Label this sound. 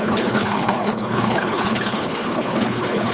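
power tools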